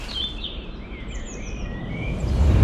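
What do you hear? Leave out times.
Small birds giving short chirps, after a few footsteps crunching on dry leaf litter.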